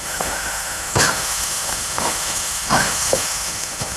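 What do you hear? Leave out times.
Wild boar meat and bones sizzling in hot oil and rendang spice paste in a steel wok, stirred with a metal spatula.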